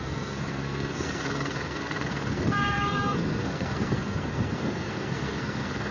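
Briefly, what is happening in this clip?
Steady road traffic noise from slow, heavy expressway traffic.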